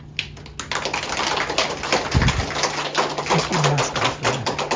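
A small group clapping, starting about half a second in, with a low thump near the middle.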